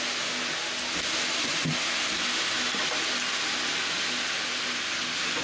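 A loud, steady hiss that starts abruptly and holds level throughout.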